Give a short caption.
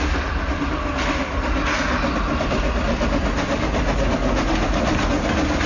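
Train rolling along heard from on board.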